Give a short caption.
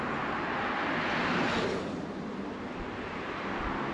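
Road traffic on a multi-lane city road.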